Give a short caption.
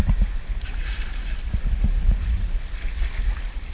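Water rushing and splashing along a sailing boat's bow as it moves through the sea, over a low wind rumble on the microphone.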